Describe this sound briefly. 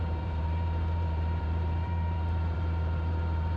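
Oliver 77 tractor engine running steadily under load while pulling a plow through the soil, a constant low drone with a steady pitch.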